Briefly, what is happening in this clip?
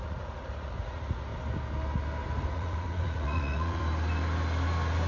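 Diesel tractor-trailer tanker truck approaching and passing through a hairpin bend. Its engine drone grows steadily louder as it nears.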